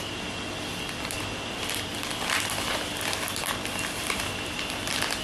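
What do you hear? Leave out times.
Thin clear plastic bag crinkling and rustling in short scattered crackles as a kitten inside it shifts and paws at a feather wand toy.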